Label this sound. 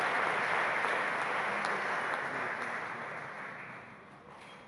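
audience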